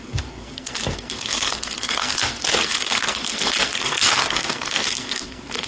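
Foil wrapper of a trading-card pack being torn open and crumpled by hand: a dense crinkling crackle that starts about half a second in and dies away about a second before the end.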